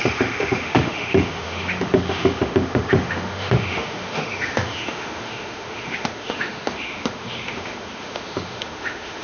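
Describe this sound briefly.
Small birds chirping with short repeated calls.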